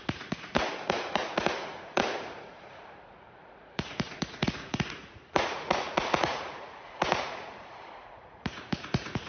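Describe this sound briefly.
Brothers Fireworks 'Inside Job' multi-shot firework firing in volleys of rapid sharp pops as shots launch and burst, each volley trailing off in a fading crackle, with short lulls between.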